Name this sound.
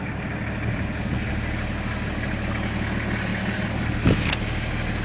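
diesel engine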